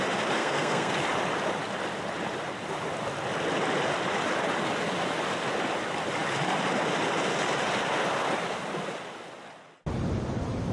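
Waves washing in on a shore, surging three times in slow swells and fading out near the end, then cut off abruptly by a steady, duller hiss.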